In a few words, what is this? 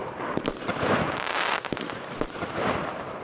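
fireworks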